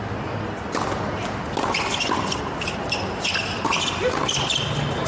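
Tennis ball struck by rackets in a doubles point: a serve about half a second in, then a quick run of returns and volleys.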